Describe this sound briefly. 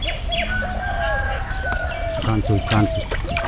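A rooster crowing faintly.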